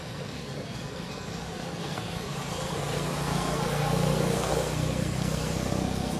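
A motor vehicle passing by, its engine sound swelling to a peak about three and a half to four and a half seconds in, then easing off.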